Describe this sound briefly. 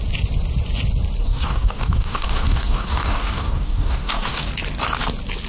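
Footsteps crunching on sand and gravel, with wind rumbling on the microphone and a steady high-pitched insect drone.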